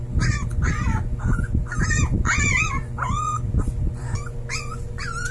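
Young Siberian husky puppy trying to howl: a quick run of short, high, wavering cries and yips, loudest about halfway through.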